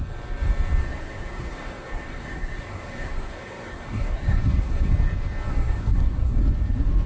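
Electric dog grooming clippers running with a steady buzz, with low rumbling handling noise that grows louder about four seconds in.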